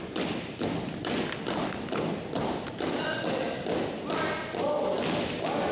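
Drill marching footsteps of a color guard on a hardwood gym floor: steady thuds of boots striking in step, about two a second, with voices heard between them.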